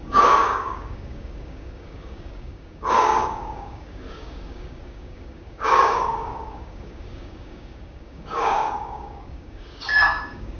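A man breathing out hard under exertion while holding a side plank, one long audible exhalation about every three seconds; near the end the breaths come shorter and quicker.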